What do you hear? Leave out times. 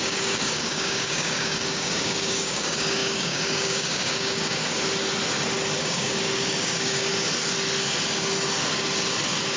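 Jet engines of Air Force One, a four-engine Boeing 747-based VC-25A, running steadily as it rolls along the runway. A broad rush carries a steady high whine and a low, evenly pulsing hum.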